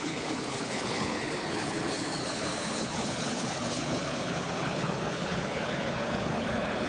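Jet engines of an Airbus airliner at taxi power as it taxis close past: a steady rumble and hiss with a faint whine that slides slowly down in pitch.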